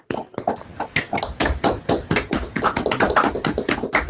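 Applause: several people clapping, a dense, irregular patter of overlapping claps.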